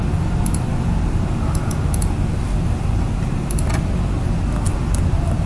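Computer mouse clicking about ten times, singly and in quick pairs, over a steady low hum.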